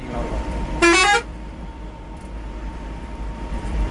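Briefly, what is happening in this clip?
Steady low rumble of a bus's engine and road noise heard from inside the moving bus.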